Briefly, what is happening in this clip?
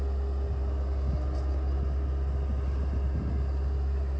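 A large engine running steadily.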